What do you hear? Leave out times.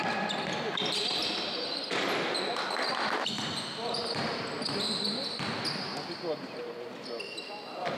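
Live basketball game sound: a basketball dribbled and bouncing on a hardwood court, with short high squeaks of sneakers on the floor scattered through.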